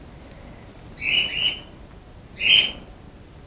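Grey-headed flying-fox giving three short high calls while being handled: two close together about a second in, then a third a second later.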